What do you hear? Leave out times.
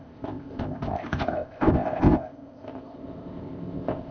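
Summer toboggan (alpine coaster) sled running on its metal track.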